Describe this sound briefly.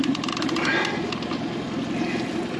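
Fishing reel clicking in quick bursts as a large Wels catfish is played on a hard-bent rod.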